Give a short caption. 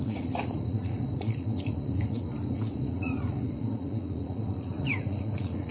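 Crickets chirring, a steady high-pitched drone, over a low steady hum, with a few faint clicks and two or three brief squeaks.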